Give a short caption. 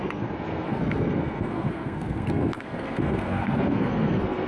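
Wind buffeting the camera's microphone in an uneven rumble, with a few light clicks.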